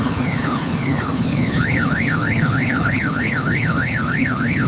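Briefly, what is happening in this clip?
Car alarm sounding.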